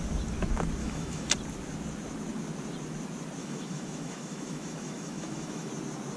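A fishing cast with a rod and reel: a sharp whoosh as the rod whips forward, a soft low rumble about a second later, and a single sharp click near one and a half seconds in. After that, only a faint steady high hiss.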